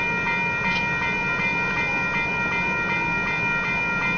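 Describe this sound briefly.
Low, steady rumble of an approaching freight train.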